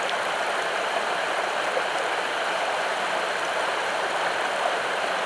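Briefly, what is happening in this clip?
Terrace Falls cascading into its pool.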